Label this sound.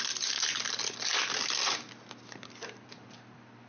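plastic packaging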